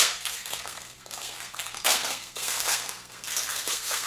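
Crisp crackers, crunchy like chips, being bitten and chewed: several uneven bursts of crunching.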